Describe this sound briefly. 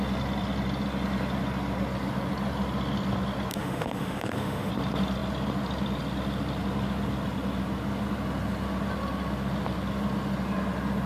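Steady low mechanical hum, such as running machinery or an idling engine, unchanging throughout.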